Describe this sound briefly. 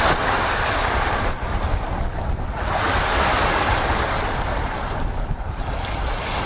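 Waves washing onto a shore.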